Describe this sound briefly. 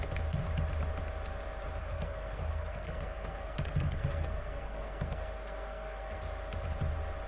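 Typing on a computer keyboard in bursts of quick key clicks with short pauses between them, over a steady background hum.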